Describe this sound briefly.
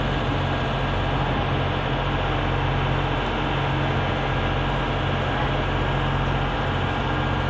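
Steady machinery hum with a low drone.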